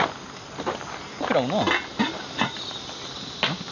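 Insects chirping in a steady high tone, with a few light clicks and knocks as a metal cooking pot is handled and set down.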